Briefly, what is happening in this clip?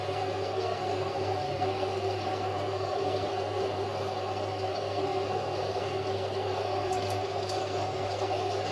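Metal lathe running steadily with its chuck spinning at a constant speed: an even motor and gear hum, with a few faint ticks now and then.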